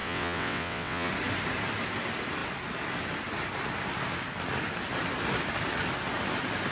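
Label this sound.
firecrackers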